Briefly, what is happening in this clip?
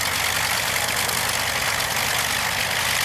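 The Bristol Hercules sleeve-valve radial engines of a Bristol Freighter run steadily on the ground, turning the propellers, with no change in pitch.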